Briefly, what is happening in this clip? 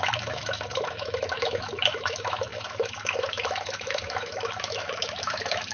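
A thin stream of leaking water pours steadily into a water-filled tank and splashes on the surface.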